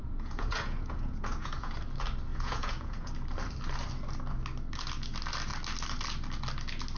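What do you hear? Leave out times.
A cardboard hobby box of Upper Deck Black Diamond hockey cards being handled and opened, with scattered clicks and rustles.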